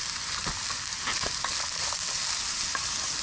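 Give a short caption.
Diced onion, garlic and carrots sizzling in a small camping pot over a canister gas stove, with a wooden spatula tapping and scraping the pot as it stirs.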